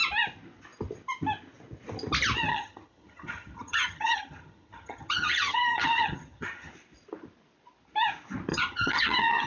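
A dog whining in a series of high, wavering cries, about six of them with gaps between, while she tries to reach a squeaky toy stuck out of reach under the furniture.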